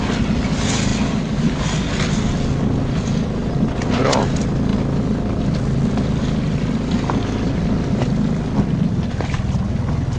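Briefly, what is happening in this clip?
A boat's motor running low and steady at slow speed, with wind on the microphone and occasional light clicks and knocks.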